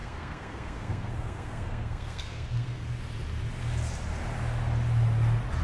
berlin: u-bahnhof schönleinstraße - empty station ambience
Berlin Schönleistr. U8 subway station, Sunday night, empty, a homeless person, city workers cleaning the station, train arrives at station. covid-19 wiped out most of the passengers in public transport these days
(Sony PCM D50, Primo EM172)